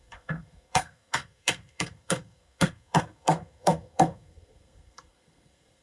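A run of about a dozen sharp knocks, about three a second, growing louder and then stopping a little past halfway, with a couple of faint ticks after.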